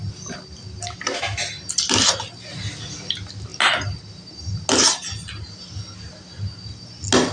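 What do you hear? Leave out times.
Eating sounds of rice being eaten by hand: chewing and mouth smacks, with a handful of short sharp clinks of a spoon against ceramic and metal bowls.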